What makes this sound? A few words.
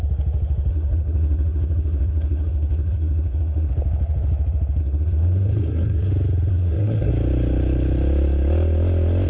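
ATV engine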